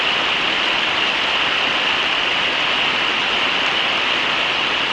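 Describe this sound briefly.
Steady rushing of river water, an even hiss with no separate splashes or calls.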